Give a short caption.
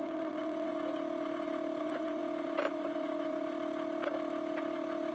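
A steady machine hum with two even tones, under scattered light clinks and taps of metal as a router bit and its collet are handled and tightened with a small wrench.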